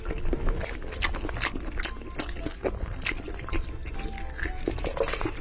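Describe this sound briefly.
Boiled eggshell being cracked and peeled by hand close to the microphone: a steady run of small sharp crackles and ticks, with some soft wet mouth sounds of chewing.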